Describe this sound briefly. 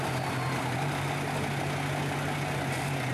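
Duramax turbo-diesel V8 pickup pulling a sled at full throttle.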